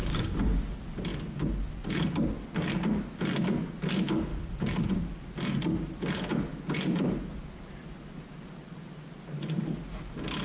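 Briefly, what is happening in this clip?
Hand ratchet clicking in repeated runs as the mounting bolts of a Wilwood brake caliper are run down.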